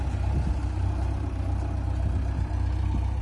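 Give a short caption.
JCB backhoe loader's diesel engine running steadily while the front loader bucket is worked.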